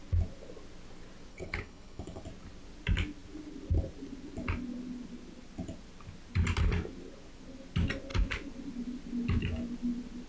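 Computer keyboard keys and mouse buttons clicking, about a dozen faint, irregularly spaced clicks in small groups, as keyboard shortcuts are pressed.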